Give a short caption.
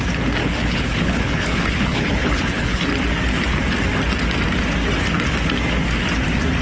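Dishwasher running: water spraying steadily inside the tub over a low, even motor hum.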